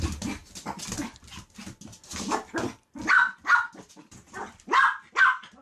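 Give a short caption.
A puppy barking in short, sharp yips, often two in quick succession, with scuffling and tapping noises between the barks.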